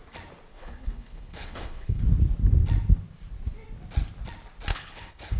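Footsteps and scattered knocks and thuds of people moving about a stage and setting up, with a burst of heavier low thuds about one and a half to two and a half seconds in.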